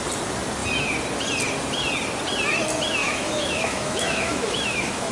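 A bird calling a steady series of short, downward-sliding chirps, about two or three a second, beginning about half a second in, over outdoor background noise with a few faint clicks.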